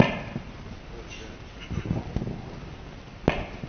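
Two sharp cracks, about three seconds apart, each very loud and sudden, with faint talk between them.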